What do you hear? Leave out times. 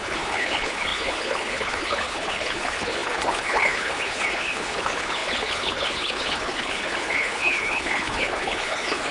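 Steady rush of running water, like a stream, with birds chirping now and then and giving a few quick trills.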